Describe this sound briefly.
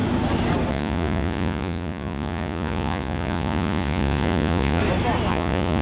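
A fire engine's motor and pump running steadily under load as it supplies a deck-gun stream, a continuous low hum, with people talking in the background.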